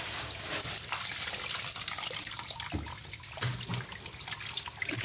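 Water splashing and dripping as hands scoop a mass of climbing perch fry out of a shallow fish tank, with small irregular splashes and drips throughout.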